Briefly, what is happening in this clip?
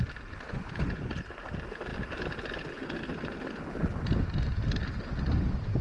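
Strong wind buffeting the camera's microphone, gusting unevenly, while a mountain bike rolls down a rocky gravel trail with a steady patter of tyre crunch and rattles over the stones.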